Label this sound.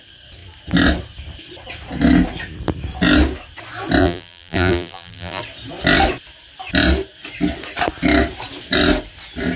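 pig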